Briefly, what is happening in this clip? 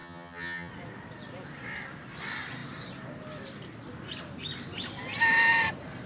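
White domestic goose calling: a few faint short calls.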